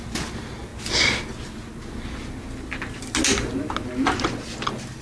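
Small handling sounds of a bouquet of cut flowers being arranged on wrapping: a soft rustle about half a second in, a sharp click about three seconds in, and several lighter ticks.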